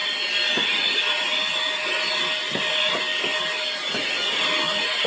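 JB-107 mini cordless handheld vacuum cleaner running steadily: an even motor whine over the hiss of rushing air, with scattered light ticks as it picks things up from the bench. It is running normally, with no issues.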